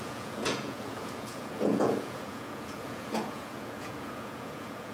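A few clicks and dull knocks from equipment being handled at a lectern, with the loudest knock about one and a half seconds in, over a steady background hum.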